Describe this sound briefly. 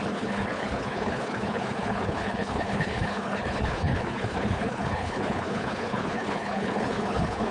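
Steady mechanical hum with a constant low tone.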